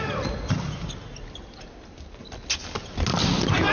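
A volleyball being struck by hand during a rally, heard as sharp smacks echoing in a sports hall. A few lighter hits are spread through the first part, and two loud smacks come close together near the end.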